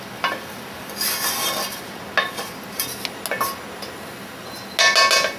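Wooden spatula scraping diced bacon out of a stainless steel frying pan, with scattered light knocks, then a few louder ringing clanks of the pan about four and a half seconds in.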